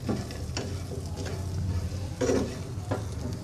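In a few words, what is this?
stir-frying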